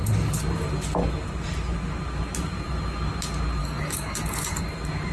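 Garlic cloves being peeled by hand: faint crackles and clicks of papery skin, with one sharper click about half a second in, over a steady low hum.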